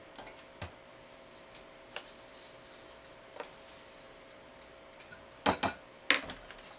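A few light clicks of a measuring cup against a glass mixing bowl while cornmeal is measured out, then two sharp knocks about five and a half seconds in as the cup is tapped against the bowl to empty it.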